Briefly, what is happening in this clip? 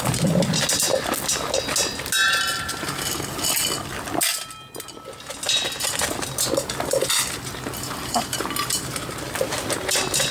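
Farmyard chickens clucking in short calls, mixed with frequent metallic clinks and knocks.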